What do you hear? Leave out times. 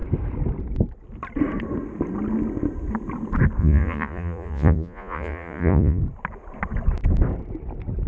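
Muffled, irregular sloshing and gurgling of water heard through a camera's waterproof housing held underwater, swelling and dipping with frequent short knocks as the housing moves.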